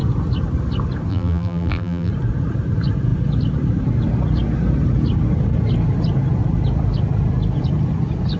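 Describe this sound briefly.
Many short, high bird chirps repeated irregularly over a steady low rumble.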